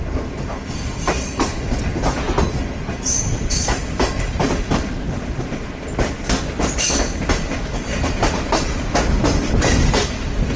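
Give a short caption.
Green Line Express passenger coaches rolling along the track, the wheels clattering over rail joints and points in an irregular click-clack over a steady rumble, heard through an open door of the rear coach.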